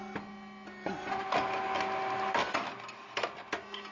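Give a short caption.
Puffed rice cake machine running: a steady mechanical hum.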